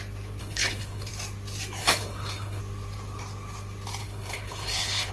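Small scissors cutting slowly around a stamped image on paper: a few faint, spaced snips, the clearest about two seconds in.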